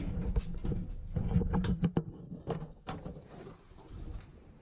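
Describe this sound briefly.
Scattered knocks and clicks of someone climbing a stepladder and handling things at an open stud wall.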